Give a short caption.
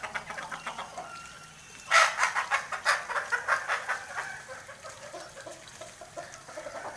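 A flock of aseel and desi chickens clucking.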